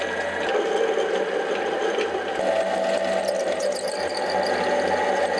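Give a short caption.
Rotwerk EDM 300 DS mini lathe running with a grooving tool plunge-cutting a groove into a 10 mm bolt blank turning between centres.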